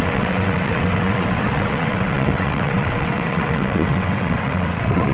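Kubota DC-70 combine harvester's diesel engine running steadily as the machine harvests rice, a constant low drone with a rushing mechanical noise over it.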